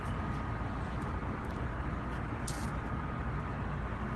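Steady low outdoor background rumble, like distant traffic, with a faint steady high tone and a brief sharp click about two and a half seconds in.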